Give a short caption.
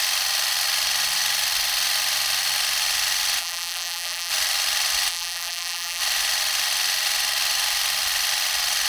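Vintage cine film camera running, a steady mechanical whir of its motor and film transport.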